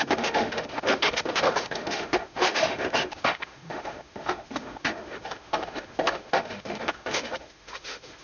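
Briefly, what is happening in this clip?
Wiring and cable bundles being pulled and worked loose from inside a metal pay-station cabinet: irregular scraping and rubbing with many sharp clicks of plastic and metal.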